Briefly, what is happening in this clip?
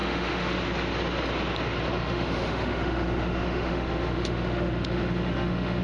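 Claas Avero 240 combine harvester's Perkins 205 hp diesel engine running steadily with a constant low hum.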